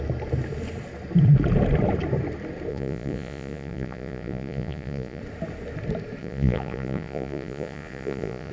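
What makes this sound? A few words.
diver bubbles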